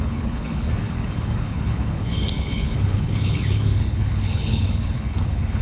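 Truck engine idling with a low, steady, rhythmic rumble, and small birds chirping a few times in the middle.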